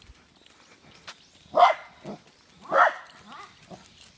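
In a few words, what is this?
dog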